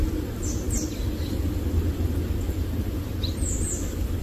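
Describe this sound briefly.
Outdoor ambience.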